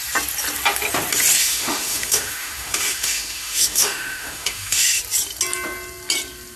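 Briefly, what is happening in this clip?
Metal spatula scraping and tapping against a metal kadai, lifting fried peanuts out of hot mustard oil, which sizzles faintly underneath. Some of the strokes leave the pan ringing briefly.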